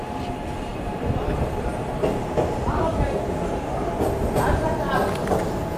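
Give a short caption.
SEPTA Market–Frankford Line train in the station.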